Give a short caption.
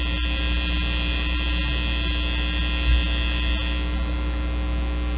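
Steady electrical mains hum with many even overtones.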